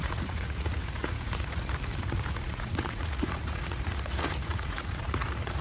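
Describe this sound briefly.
Steady heavy rain falling.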